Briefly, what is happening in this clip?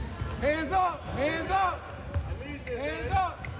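Basketball game sounds in a gym.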